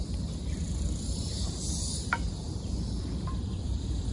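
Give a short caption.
Insect chorus in the forest.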